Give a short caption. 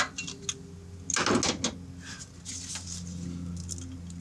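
Irregular metallic clicks and clinks of hand tools and fittings as the coolant return line is worked loose at a 2013 Subaru WRX's turbocharger.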